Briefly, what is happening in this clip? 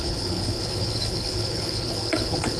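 Steady high-pitched chirring of insects, crickets by the sound of it.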